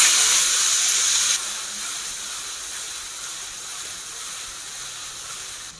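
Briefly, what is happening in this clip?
Ground masala paste sizzling loudly as it hits hot mustard oil in a kadhai and is stirred with a metal spatula.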